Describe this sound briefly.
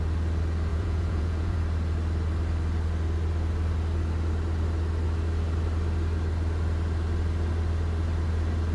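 Steady drone of a Robin DR400 light aircraft's piston engine and propeller in flight, heard from inside the cabin.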